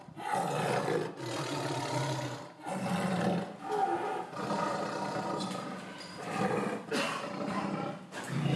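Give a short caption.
Big cat roaring repeatedly.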